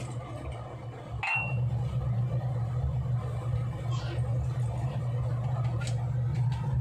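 Cream sauce heating in a steel pan: faint scattered ticks of light sizzling over a steady low hum, with one sharp metallic clink about one and a half seconds in.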